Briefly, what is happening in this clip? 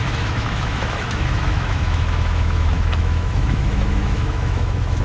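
A dump truck running with a low engine rumble and a steady rushing noise.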